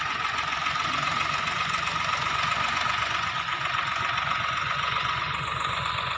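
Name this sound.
tractor engine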